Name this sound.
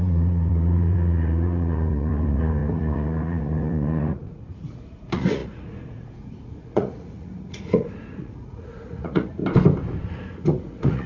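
bar clamps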